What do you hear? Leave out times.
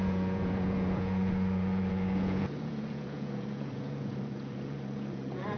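Small outboard motor of an 8-foot jon boat running steadily at speed.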